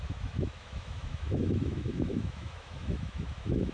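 Wind buffeting the microphone in irregular gusts, a low rumble that swells and drops from moment to moment.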